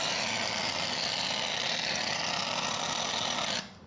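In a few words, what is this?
aerosol can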